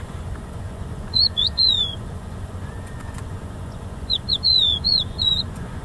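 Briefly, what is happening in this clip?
Crested lark singing.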